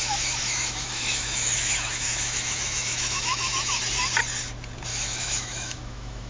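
Electric drill with a 16 mm bit boring diagonally down through a timber fence post and rail. The motor runs steadily, stops about four and a half seconds in, runs again briefly, then stops.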